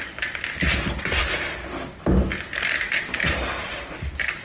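Hands rubbing suet into flour in a plastic mixing bowl: short, scratchy rustling strokes, repeated, with a sharp knock just under two seconds in.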